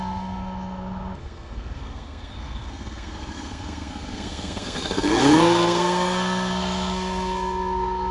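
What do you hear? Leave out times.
Radial-engine sound of an electric RC Bücker Jungmeister biplane, played by an onboard sound module imitating a Saito FG-33R3 three-cylinder radial, running steadily in flight.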